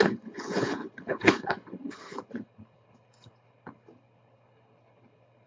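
Black wrapping inside a cardboard trading-card box rustling and crinkling in a few short bursts as hands dig through it. The rustling stops about halfway through and is followed by near quiet, with one faint click.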